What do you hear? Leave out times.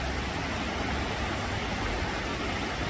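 Stream water rushing over rocks and small cascades, a steady even rush with a low rumble that swells and fades.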